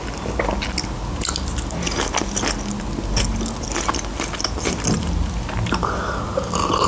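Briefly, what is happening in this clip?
Close-miked chewing of sushi rolls: soft, wet mouth sounds with many small clicks and smacks throughout.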